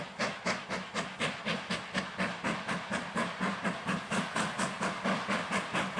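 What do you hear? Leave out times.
GWR Castle class four-cylinder steam locomotive working hard as it pulls away with a passenger train, its exhaust beats coming fast and even and growing steadily louder as it approaches and passes.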